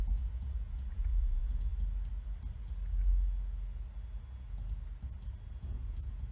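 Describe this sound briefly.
Computer mouse button clicking in scattered small clusters of a few quick clicks, over a faint steady low hum.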